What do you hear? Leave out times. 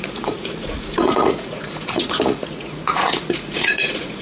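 Forks clicking and scraping against bowls as people eat, among them a green plastic bowl.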